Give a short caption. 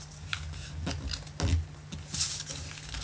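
A sheet of paper being folded and creased by hand: rustling and crinkling, with scattered short crackles as the folds are pressed down.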